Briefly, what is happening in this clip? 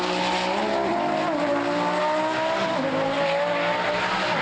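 A race car engine running hard at high revs.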